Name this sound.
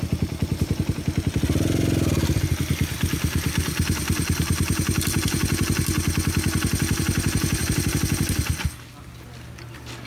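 motorcycle engine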